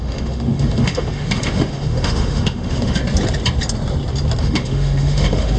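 A Jeep driving slowly up a rocky gravel wash: a low engine drone under the steady crunch of tyres over loose stones, with frequent sharp clicks and knocks from rocks and the rattling vehicle.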